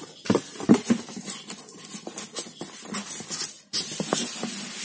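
Hands handling a cardboard box and its packaging: irregular rustling, scraping and soft knocks, loudest about half a second in.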